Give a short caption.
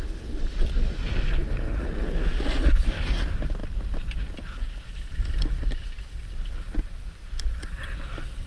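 Wind buffeting the camera microphone as a rumble.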